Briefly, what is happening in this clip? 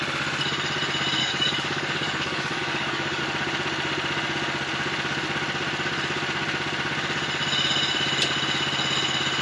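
Gas engine of a Woodland Mills HM126 portable band sawmill running under load while the band blade cuts through a spruce log.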